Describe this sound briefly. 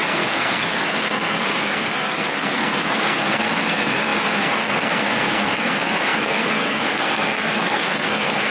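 Heavy rain falling on wet concrete paving: a steady hiss of drops splashing, with scattered sharper drop hits.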